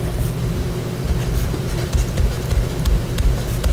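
A stylus writing by hand on a tablet: faint, irregular scratches and light taps of the pen tip as a word is written out.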